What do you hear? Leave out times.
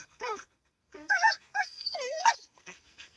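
A dog barking, whining and howling in bursts.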